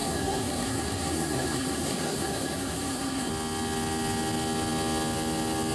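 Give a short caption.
Airliner engines heard inside the passenger cabin during the climb after takeoff: a steady drone of several held tones over a rush of air.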